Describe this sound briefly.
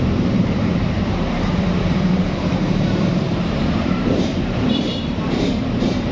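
Loud, steady rumbling background noise with no change.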